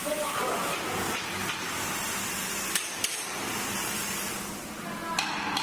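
Steady hiss of a 100 A air plasma cutter running, with sharp metallic clicks, two about three seconds in and a few more near the end.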